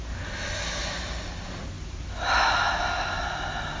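A woman taking a slow deep breath: a soft breath in, then a louder breath out starting about two and a half seconds in and trailing off.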